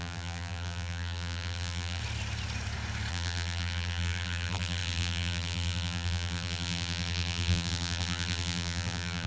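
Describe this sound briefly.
A Bearhawk light taildragger's piston engine and propeller running as the plane rolls and taxis on the ground.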